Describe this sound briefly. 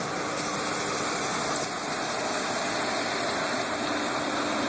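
Cat Lexion 580R combine harvester running as it cuts soybeans.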